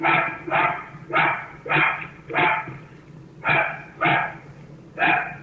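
A dog barking repeatedly, about ten barks at roughly two a second, with short pauses between the runs. A steady low hum lies beneath.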